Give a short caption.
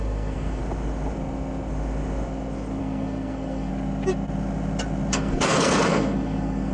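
Hyundai mini excavator's diesel engine running steadily while the machine lifts and carries a large log.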